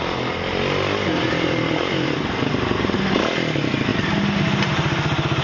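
Motorcycle engine running close by, its pitch wavering a little.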